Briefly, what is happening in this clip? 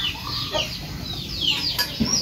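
Chickens clucking.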